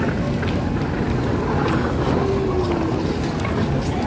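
Wind rumbling on a handheld phone microphone over the general ambience of a busy pedestrian street, with a faint falling tone a little past the middle.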